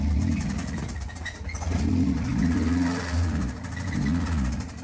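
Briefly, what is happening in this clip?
Car engine running and revved up and down several times, sounding pretty terrible; the owner says its bearings are very bad.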